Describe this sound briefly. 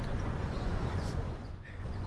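City street ambience.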